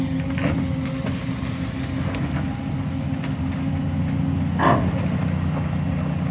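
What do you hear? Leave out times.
Excavator's diesel engine running steadily while it works logs out of a river.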